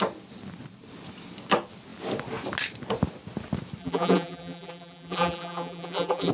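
Metal clicks and clunks from a single-stage reloading press as the sizing die is fitted and the handle is worked to resize a rifle case, a series of separate sharp knocks about a second apart. The stroke was stiff enough that the reloader reckons the case wanted a little more lube.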